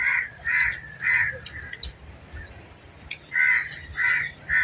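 Crow cawing: three harsh caws about half a second apart, then after a pause of about two seconds three more.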